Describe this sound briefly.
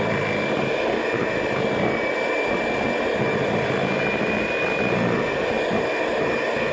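Electric hand mixer running steadily with a high motor whine, its beaters whisking butter and cream cheese in a plastic mixing bowl.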